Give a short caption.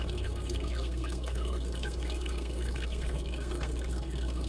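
Steady trickling and dripping of water circulating in a saltwater aquarium, over a low steady hum.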